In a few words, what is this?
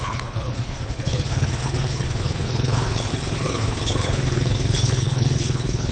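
engine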